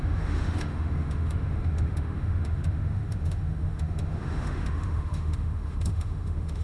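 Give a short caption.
The Wartburg 353's swapped-in 1.3 four-cylinder engine running steadily at low speed, heard from inside the cabin.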